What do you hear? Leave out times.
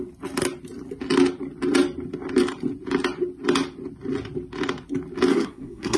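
Close-up chewing of dry chalk.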